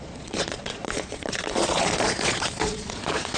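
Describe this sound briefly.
Plastic wrapping film being torn open and crumpled by hand, crinkling in irregular bursts with sharp crackles, around the plywood sheets of a wooden model kit.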